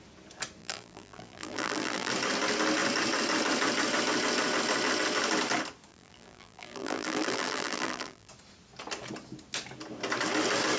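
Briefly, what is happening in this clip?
Singer 503A 'Rocketeer' sewing machine stitching along a zipper in stop-start runs.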